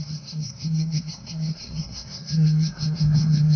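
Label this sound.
insects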